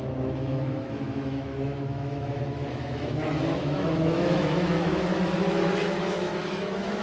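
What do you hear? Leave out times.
Several dirt-track stock car engines racing around the oval, their pitch rising and falling as they go through the turns and down the straights.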